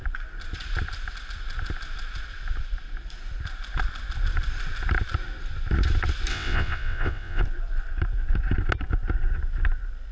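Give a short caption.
Airsoft guns firing.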